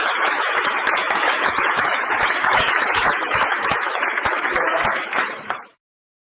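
Audience in a lecture hall applauding, a dense steady patter of many hands clapping that cuts off suddenly about five and a half seconds in.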